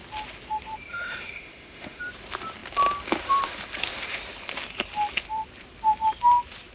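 Birds calling with short, clear whistled notes at varying pitches. Near the end a woodpecker drums a rapid, even burst lasting just under a second.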